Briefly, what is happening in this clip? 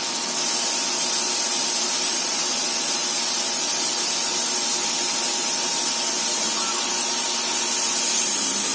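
CNC router spindle running with a steady whine as its bit carves a pattern into a sheet board, over a continuous hiss of cutting.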